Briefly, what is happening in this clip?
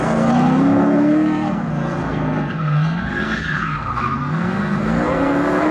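Open-top sports car drifting: the engine revs rise and fall again and again while the tyres squeal in long screeches.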